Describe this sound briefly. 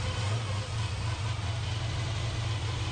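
383 cubic-inch stroker small-block Chevy V8 idling steadily on a Mighty Demon 750 double-pumper four-barrel carburetor.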